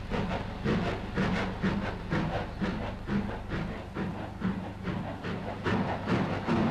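Steam locomotive chuffing, with hissing exhaust beats about three a second that get louder near the end as the train gets under way.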